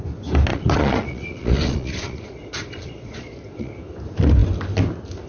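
A few dull thumps and knocks. One comes about a second in, another just before two seconds, and the loudest pair falls a little past the middle.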